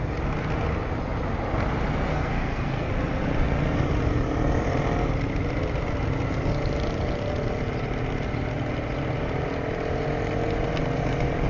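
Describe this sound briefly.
Steady traffic noise heard while moving through city streets: engines of motorcycles and auto-rickshaws running close by, with road rumble.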